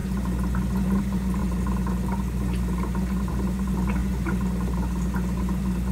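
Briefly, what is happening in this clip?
Aquarium aeration: a steady stream of air bubbles rising and bubbling at the water surface, with small pops scattered through it, over a steady low hum.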